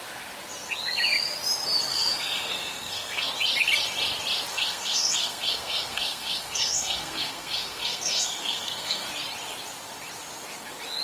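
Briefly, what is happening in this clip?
Red-whiskered bulbuls calling in short, chirpy phrases.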